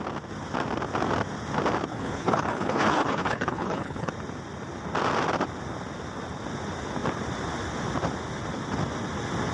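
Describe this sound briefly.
Wind buffeting the microphone, mixed with engine and tyre noise from a vehicle moving at speed on a road, swelling and dipping unevenly.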